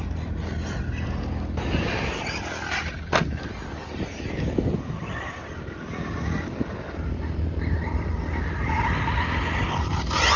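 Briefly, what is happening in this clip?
Large electric RC trucks being driven hard over gravel, dirt and rough grass: motors whining up and down with the throttle, and tyres scrabbling and crunching on the loose ground.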